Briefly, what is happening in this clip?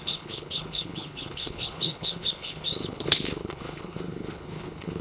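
Manx cat purring steadily.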